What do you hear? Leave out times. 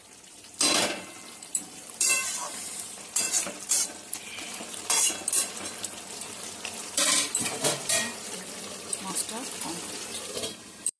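Metal spatula scraping and clinking irregularly against a metal pan while stirring a sizzling fish curry.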